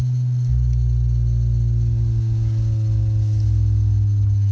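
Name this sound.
subwoofer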